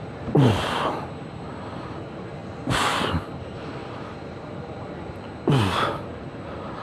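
A man's forceful exhales, each a short grunt that falls in pitch, three of them about two and a half seconds apart: effort breaths, one per rep, during a hard high-rep set of quad training.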